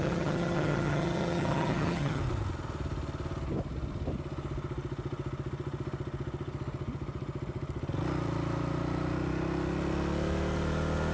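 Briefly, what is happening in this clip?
KTM motorcycle engine under way.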